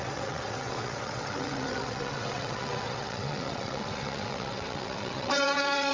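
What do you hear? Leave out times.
A vehicle engine runs low and steady.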